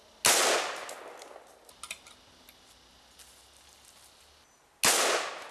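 Two rifle shots from a Kel-Tec SU-16C in 5.56, about four and a half seconds apart, each sharp crack followed by an echo dying away over about a second.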